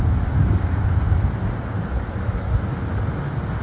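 River water rushing over a concrete drop structure in a steady noise, with wind rumbling unevenly on the microphone.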